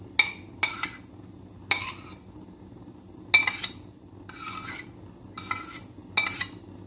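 A spoon scraping and knocking against a plate and the rim of a steel pan as cheese is pushed into the pan: about a dozen short, irregular scrapes and taps.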